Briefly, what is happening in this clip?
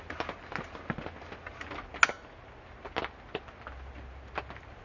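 Raindrops tapping irregularly on a van's metal roof.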